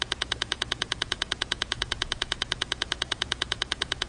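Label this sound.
click track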